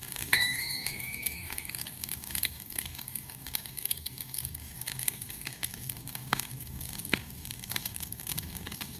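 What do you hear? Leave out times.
Brush pile of freshly cut green leafy branches burning in tall flames, crackling with many sharp snaps and pops over a steady hiss.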